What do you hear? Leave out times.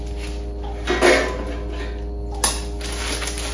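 Loaf of bread and its packaging being handled on a kitchen counter: irregular small taps, rustles and clicks.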